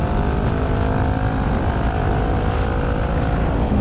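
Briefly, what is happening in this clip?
2018 Honda Rebel 500's parallel-twin engine running steadily at highway cruising speed through a Radiant Cycles Shorty GP slip-on exhaust.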